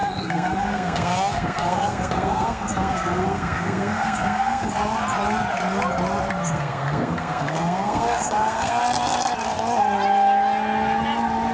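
Drift car sliding sideways: its engine revs hard in quick repeated rising surges while the tyres squeal and skid, and near the end the engine note settles into a steadier hold.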